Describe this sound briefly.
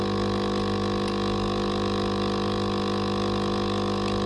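Capsule coffee machine's pump running with a steady hum while brewing a Dolce Gusto capsule into the cup.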